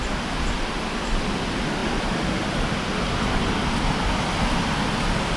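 Steady rush of a fast-flowing river, an even hiss with no breaks.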